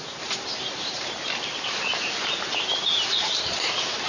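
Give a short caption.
American Staffordshire terrier chewing and crunching a fish.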